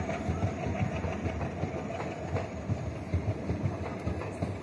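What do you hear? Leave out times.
Passenger coaches of an express train running past at speed: a continuous rumble with the clickety-clack of wheels over the rail joints.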